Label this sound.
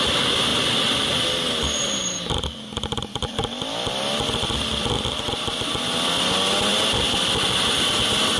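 motorcycle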